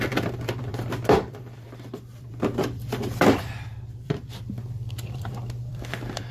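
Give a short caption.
Sheet-steel mounting plate being worked loose and lifted off the plastic back of a ductless mini split indoor unit: scattered sharp clicks and knocks of metal against plastic.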